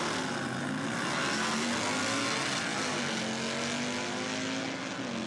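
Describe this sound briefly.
Drag-racing motorcycle engines running loud and held at steady revs, the pitch dipping and climbing back a few times with the throttle.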